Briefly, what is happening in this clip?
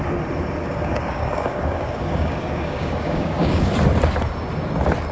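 City bus engine and road noise heard from inside the moving bus: a steady low rumble.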